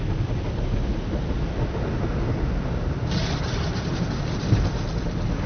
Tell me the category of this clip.
Sound effects > Other mechanisms, engines, machines